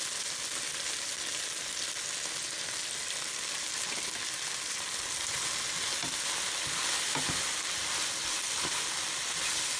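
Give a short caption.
Crawdads sizzling in hot oil in a frying pan as they are stir-fried with shredded ginger: a steady hiss.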